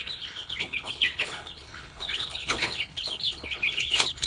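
Chickens clucking and peeping in runs of short, high calls, with a few faint clicks between them.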